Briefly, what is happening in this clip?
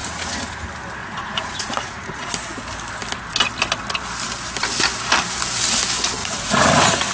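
Scattered small metal clicks and clinks from hands and a tool working on the cutter mechanism of an old horse-drawn mowing machine, with crackling of dry straw.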